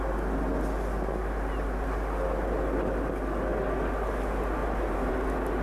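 BDZ class 43 electric locomotive hauling a freight train as it approaches: a steady running noise of the train with faint, even hum tones.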